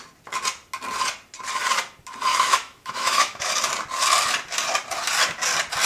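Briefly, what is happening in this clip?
A line being drawn along a long aluminium level on plywood subflooring.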